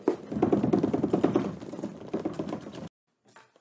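Cardboard packaging and a fabric pan bag being handled: rustling and scraping with many small knocks as a boxed frying pan is worked out of its box. The noise is dense for about three seconds, then cuts off suddenly.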